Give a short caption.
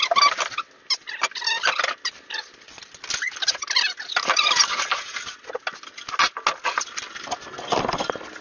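Handling noise from heavy barn-wood beam blocks being moved about on a table saw top: a run of irregular short knocks and clicks mixed with scraping.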